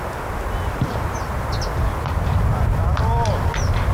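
Open-air football pitch sound: a steady low rumble of wind on the microphone, with a couple of sharp knocks of a football being kicked and distant shouts of players near the end.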